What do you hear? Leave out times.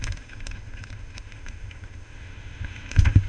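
Mountain bike riding fast downhill over rough ground.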